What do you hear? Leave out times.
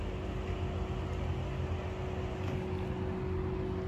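A steady low machine hum, with faint soft clicks now and then from a cat eating wet food out of a ceramic bowl.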